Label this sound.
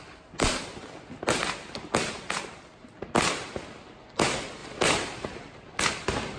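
firework cake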